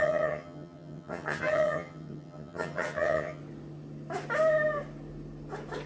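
Maine Coon cat meowing four times, about a second and a half apart, each call rising and then falling in pitch, with a fainter short call near the end.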